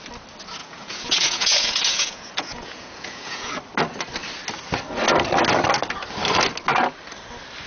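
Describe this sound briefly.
Handling noise from a steel tape measure being laid against a wooden clock case: scattered clicks and light metallic rattles.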